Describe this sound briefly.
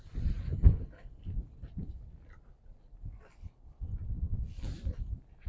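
Wind buffeting the microphone in an uneven low rumble, with footsteps and scattered small knocks on a sailboat deck.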